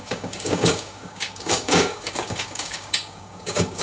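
Packing tape being cut and picked off a taped cardboard parcel: a string of irregular scrapes, crackles and taps, the loudest about two seconds in.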